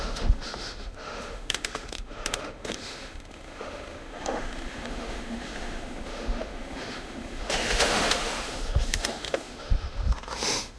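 Mountain bike rolling over dirt singletrack: tyre noise with scattered clicks and rattles from the bike. A louder rush of noise comes about seven and a half seconds in.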